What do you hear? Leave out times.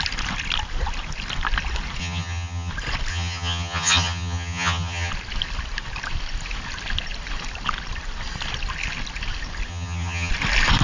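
Water splashing and lapping right at the camera as a Labrador retriever swims.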